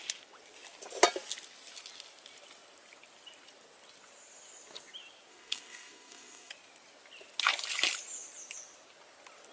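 Hands rubbing a wet spice masala into raw chicken pieces in a steel bowl: intermittent squelching and slapping of the wet meat, with sharper handling noises about a second in and again near eight seconds.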